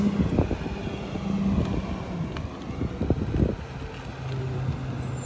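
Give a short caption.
Rear-loader garbage truck's diesel engine running, with repeated clattering knocks as recycling carts and loose recyclables are banged into the hopper.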